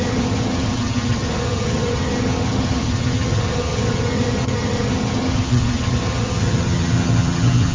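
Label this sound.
electrical hum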